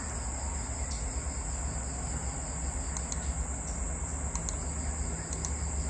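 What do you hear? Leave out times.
Crickets trilling steadily, a continuous high-pitched sound over a low, constant hum.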